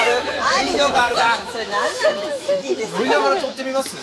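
Several voices talking over one another: overlapping chatter.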